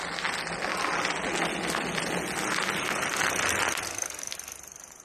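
Fat-tyre electric bike riding along a dirt track past the camera: tyres crackling and clicking over the ground, growing louder as it nears, then fading quickly once it has passed about three and a half seconds in.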